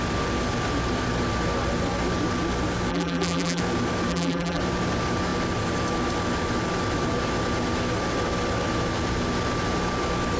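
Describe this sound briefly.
Automated people-mover train running through its tunnel, heard from inside the car.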